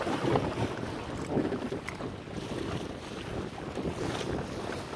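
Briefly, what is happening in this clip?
Wind buffeting the microphone over water rushing and splashing along the bow of a Laser sailing dinghy under way.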